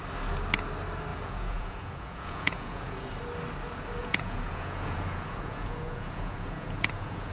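Four sharp computer-mouse clicks a couple of seconds apart, each a quick press and release, over a low steady hum.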